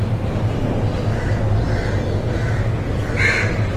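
Chopped onion and garlic sizzling softly in hot oil in a kadhai. A bird gives one short, louder call about three seconds in, with a few faint chirps near the start.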